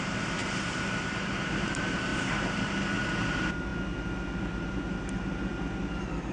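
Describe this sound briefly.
Rear-loader garbage truck running its packer cycle, sweeping and compacting yard waste out of the hopper. The engine hum is continuous, with a steady high whine and a few brief clicks and knocks.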